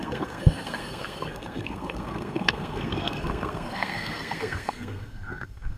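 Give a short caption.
Muffled underwater noise heard through a GoPro's waterproof housing, an even hiss with scattered sharp clicks.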